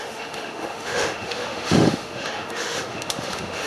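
Footsteps and twigs brushing against clothing while pushing through dense dry heath scrub, with a louder swish or thump about two seconds in.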